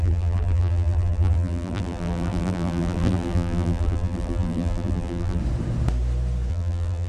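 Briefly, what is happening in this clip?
Jeep engine running steadily at low speed while driving along a gravel trail, heard from a camera mounted on the vehicle.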